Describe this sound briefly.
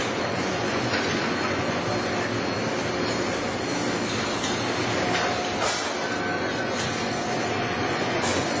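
Dahlstrom coil slitting line running as it slits sheet-metal coil into strips and rewinds them on the recoiler: a steady, loud mechanical noise with faint whining tones that come and go and a few clicks.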